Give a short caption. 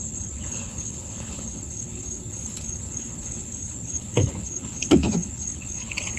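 Insects droning steadily at a high pitch over a low, steady rumble.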